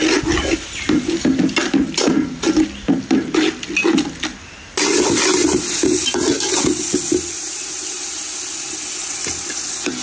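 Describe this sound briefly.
Slotted metal ladle stirring and scraping thick onion-tomato masala in an aluminium pot, with quick knocks against the pot, over the steady sizzle of the masala frying in oil.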